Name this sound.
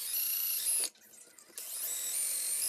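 cordless drill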